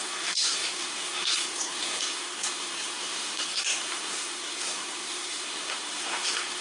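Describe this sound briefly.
Close-up eating sounds of pizza: scattered wet mouth clicks and smacks from chewing.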